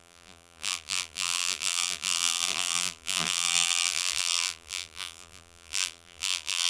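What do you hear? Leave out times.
Small power drill with a thin twist bit boring pilot holes into plywood, run in short trigger bursts. There are two spells of drilling, each a run of starts and stops, with the motor's whine rising and falling.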